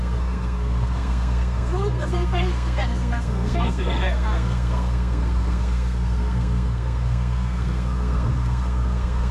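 Outboard motor of a small motorboat running steadily under way, a low drone, over a constant rush of wind and water. A voice is faintly heard for a few seconds early on.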